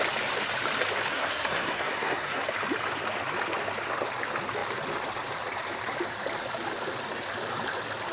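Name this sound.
waterfall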